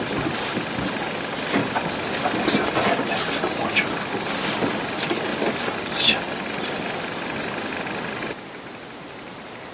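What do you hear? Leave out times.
A cricket-like insect singing a high, fast, evenly pulsed trill.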